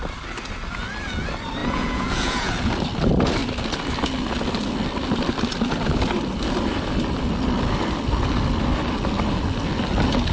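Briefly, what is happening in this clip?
Mountain bike riding fast down a dirt trail: tyres running over dirt and roots, the bike's parts and chain rattling, with sharp knocks over bumps, and rumbling wind on the microphone.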